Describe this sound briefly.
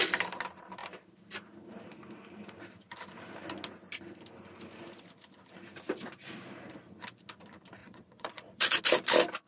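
Scooter variator parts being handled and fitted together by hand: scattered clicks and knocks.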